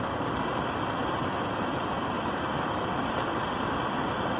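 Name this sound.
gas torch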